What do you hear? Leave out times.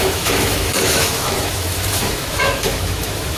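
A flat spatula stirring and scraping tomato-onion chutney in a metal kadhai over a low, steady sizzle.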